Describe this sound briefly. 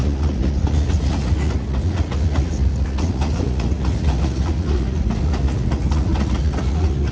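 Freight cars of a departing train rolling past: a steady low rumble of steel wheels on rail, with clicking from the wheels over the track.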